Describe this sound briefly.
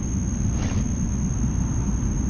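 Steady high-pitched drone of insects in the marsh grass, held without a break, over a low rumble.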